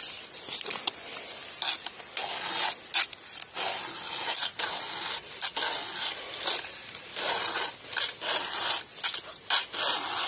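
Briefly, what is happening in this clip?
Round chainsaw file rasping across the cutter teeth of a chainsaw chain in a run of short, irregular strokes. The chain is being sharpened because its teeth have gone dull and it cuts poorly.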